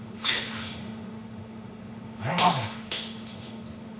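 Two dogs play-wrestling on a wooden floor: short scuffling bursts, and about two and a half seconds in a brief low vocal sound from one dog, its pitch rising then falling.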